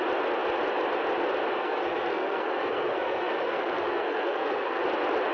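Steady hiss of an FM amateur-radio receiver, a Yaesu FT-897D, with no signal coming in: the space station has stopped transmitting after "over". The hiss cuts off suddenly near the end as the station's carrier returns.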